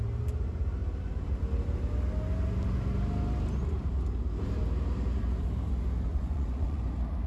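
Small-block Chevrolet 350 V8 of a 1973 Corvette C3 4-speed convertible driving, heard from the cockpit as a loud steady low rumble. Its pitch rises over the first few seconds as the car accelerates and drops about four seconds in.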